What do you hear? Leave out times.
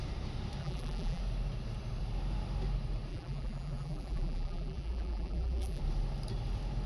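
Semi truck's diesel engine running while the truck moves slowly, heard from inside the cab as a steady low rumble.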